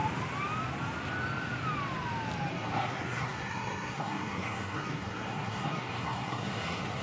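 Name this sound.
siren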